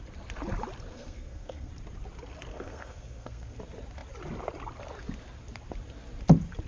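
Kayak paddle strokes: slow splashing swishes of the blades through the water, with small clicks and drips, and one sharp knock about six and a half seconds in.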